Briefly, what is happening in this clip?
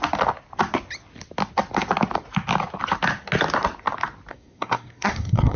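Plastic tiles of a sliding treat-puzzle toy clicking and clacking irregularly as a white-faced capuchin paws at them and slides them.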